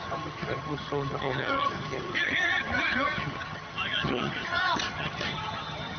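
Players calling and shouting at a distance across a soccer field, in short bursts. About four and a half seconds in comes one sharp knock of the ball being kicked.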